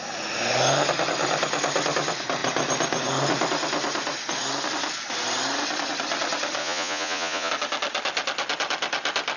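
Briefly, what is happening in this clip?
Turbocharged diesel semi trucks doing burnouts, several in turn: engines held at high revs with a rapid, rattling exhaust beat through straight vertical stacks, mixed with the noise of spinning tyres.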